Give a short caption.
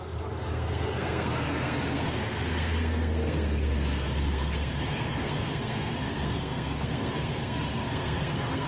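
Express passenger train passing close by at speed.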